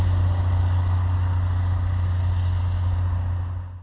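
Snowcat engine running with a steady low drone as the tracked machine comes on through the snow, fading out near the end.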